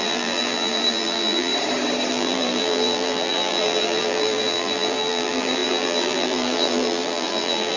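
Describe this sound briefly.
Bagless upright vacuum cleaner running as it is pushed over carpet.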